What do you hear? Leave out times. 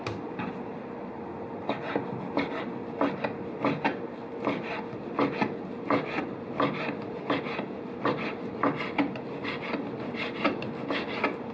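Knife chopping food on a wooden cutting board.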